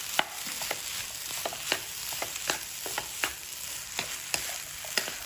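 Fried rice sizzling in a nonstick wok while a wooden spatula stirs and tosses it, the spatula tapping and scraping against the pan about twice a second.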